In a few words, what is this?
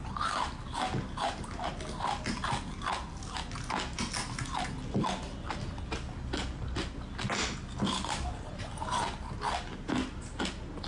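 eating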